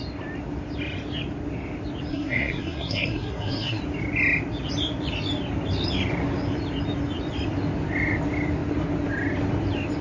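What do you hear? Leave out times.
Wild starling (jalak Hongkong) calling from a tree: a continual run of short chirps and whistles, over a steady low hum.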